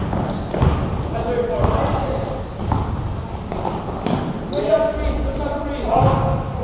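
Basketball dribbled on a hardwood gym floor: dull thuds about a second apart in the first half, under indistinct voices of players and spectators, echoing in a large hall.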